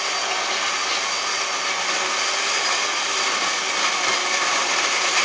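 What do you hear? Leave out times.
Countertop electric blender running steadily, its motor whirring at a constant speed as it blends mango and milk into a milkshake.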